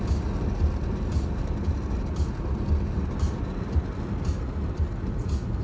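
Car driving on an open road, heard from inside the cabin: a steady low rumble of engine and tyres, with short hissy streaks about once a second.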